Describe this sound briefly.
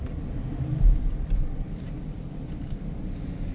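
A vehicle driving slowly, heard from inside as a steady low rumble of engine and tyres.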